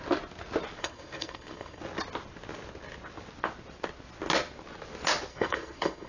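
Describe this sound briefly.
Handling noise of a modular motorcycle helmet being lifted and pulled on over the head: rustling and scraping of the shell and padding.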